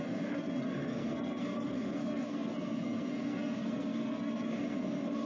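Steady running noise inside a Kawasaki R160B subway car: wheels on rail and the car's machinery under way, with a few light clicks about one and a half seconds in.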